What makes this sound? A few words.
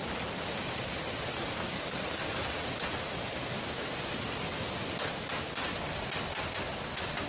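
bamboo knocking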